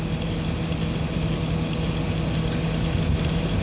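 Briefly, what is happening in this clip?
Steady low hum over an even hiss, with a few faint clicks.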